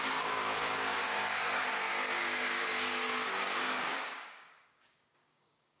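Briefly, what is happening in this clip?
Pneumatic air hammer fitted with a Skin Zipper forming head, running steadily as it hammers the flange of a steel car door skin over onto the door frame.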